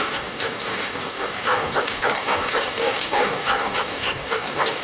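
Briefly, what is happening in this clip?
Briard dog panting close to the microphone, with a few sharp clicks scattered through.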